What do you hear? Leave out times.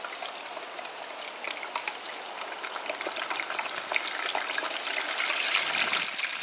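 Hot oil in a deep fryer sizzling and crackling as a Cornish hen is lowered into it, with a dense hiss full of sharp pops.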